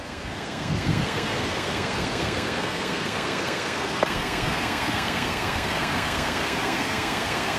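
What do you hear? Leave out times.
Small waterfall cascading over stepped rock ledges.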